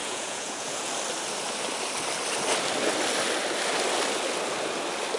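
Sea waves washing and breaking over low volcanic shore rocks, a steady rush of surf with slight swells.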